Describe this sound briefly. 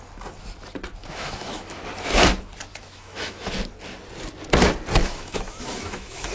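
Unboxing handling noises: plastic shrink wrap being cut and crinkled, cardboard box flaps and foam packaging rustling, with several sharp knocks from the box being handled. A faint steady low hum runs underneath.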